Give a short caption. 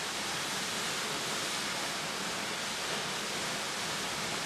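Steady, loud rush of a tall waterfall plunging into its pool, heard close.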